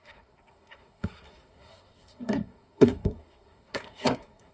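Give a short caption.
Hard plastic Halloween pails being handled: a string of knocks, clatters and rubbing as they are tipped, set down and turned over.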